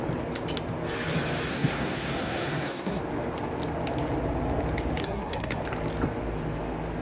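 Kitchen tap running for about two seconds, starting and stopping sharply, among scattered light clicks and clatter of kitchen utensils over a steady low hum.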